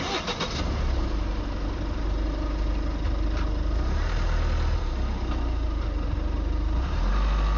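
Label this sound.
road traffic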